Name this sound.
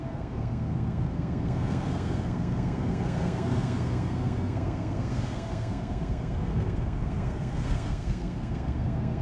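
truck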